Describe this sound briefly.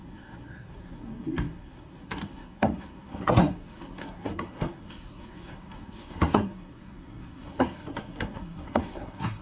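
Parts being handled and fitted back in a car's engine bay: irregular clicks and knocks of trim pieces, brace and fasteners.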